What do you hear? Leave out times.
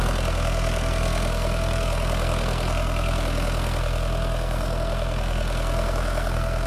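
Tractor engine running steadily.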